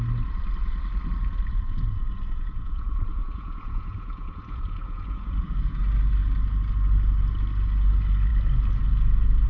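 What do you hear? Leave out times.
Small boat's outboard motor running steadily at trolling speed, with water washing along the hull.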